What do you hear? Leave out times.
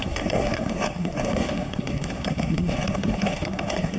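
A bike ridden down a wet, rocky forest trail, rattling and knocking over roots and stones, with a steady low hum underneath.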